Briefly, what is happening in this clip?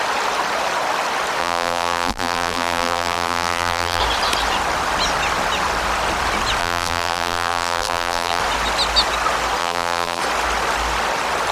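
Steady rushing outdoor noise, like running water, with a very low rumble coming and going and faint short chirps now and then.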